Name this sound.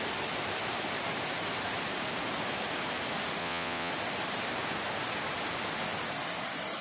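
rain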